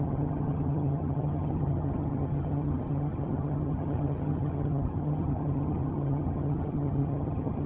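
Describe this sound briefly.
Steady low rumble of a car's engine and road noise heard inside the cabin while driving.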